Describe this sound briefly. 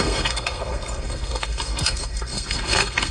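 Plastic wiring-harness plugs being handled and pushed into the sockets on the back of an aftermarket touchscreen head unit: a few faint clicks and rattles of plastic and wire.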